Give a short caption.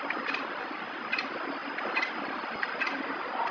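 Automatic pillow packaging machine (VT-110xh rotary flow-wrapper) running.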